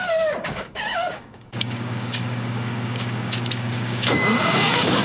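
Electric drive motors and gearboxes of a kids' ride-on toy truck starting about two seconds in and running with a steady hum, growing louder with a whine a couple of seconds later. A high voice is heard just before the motors start.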